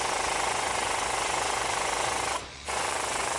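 Cordless impact gun hammering as it spins a truck's upper ball joint stud on an 8 mm socket. It is a steady, rapid rattle of blows that stops briefly about two and a half seconds in, then starts again.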